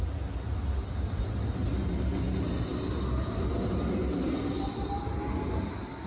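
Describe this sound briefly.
G:link light-rail tram pulling away from the platform: a low rumble of wheels on rail with a high-pitched squeal over it, and a whine rising in pitch as it gathers speed.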